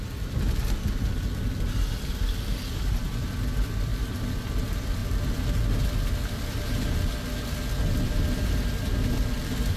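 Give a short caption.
Car cabin noise while driving on a wet road: a steady low rumble of tyres and engine, with a faint engine note that slides up and down with speed.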